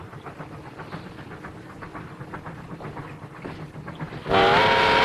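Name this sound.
steam train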